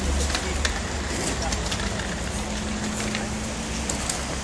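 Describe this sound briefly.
Steady low rumble of city street traffic.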